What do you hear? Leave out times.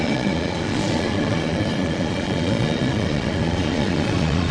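Metrolink diesel commuter train passing, its wheels rumbling steadily on the rails.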